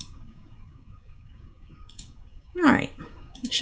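Computer mouse clicks: single sharp clicks at the start and about two seconds in, then a few more near the end.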